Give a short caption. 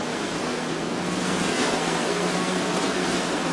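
Rushing, splashing water of boat wakes and rough current breaking, heard as a steady wash.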